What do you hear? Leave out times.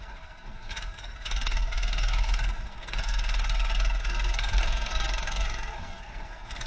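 A 200cc four-stroke go-kart engine running under way.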